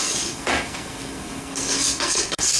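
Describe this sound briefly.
Sponge-cake batter scraped out of a metal mixing bowl onto a parchment-lined baking tray: a run of short scraping strokes.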